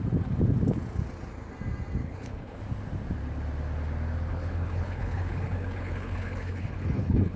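A motor vehicle's engine running with a steady low hum for a few seconds in the middle, over gusts of wind buffeting the microphone.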